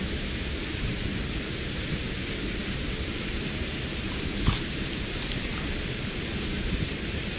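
Steady rushing of water spilling from a nearby dam, with a few short high bird chirps in the second half and one sharp click a little past halfway.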